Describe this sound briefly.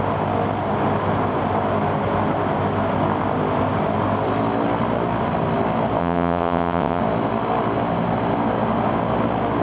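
Ilyushin Il-14's right engine, a Shvetsov ASh-82T 14-cylinder radial, running steadily with its propeller turning on a ground test run after its oil cooler was replaced.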